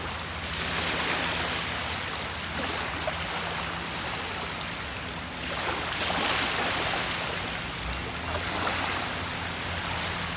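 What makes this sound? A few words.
waves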